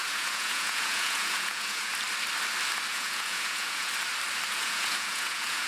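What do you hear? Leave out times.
Sustained applause from a large audience, a dense, even clapping that holds steady throughout.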